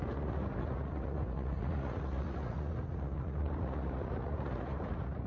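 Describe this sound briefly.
Wind buffeting the microphone on a moving vehicle, a steady low rumble.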